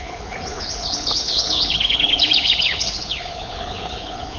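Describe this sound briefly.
Songbirds singing.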